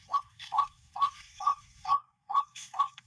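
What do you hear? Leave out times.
Rail (tikling) calls.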